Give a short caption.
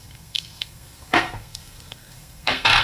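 Small anodized aluminium stand parts being handled and set down on a hard tabletop: a few light metallic clicks.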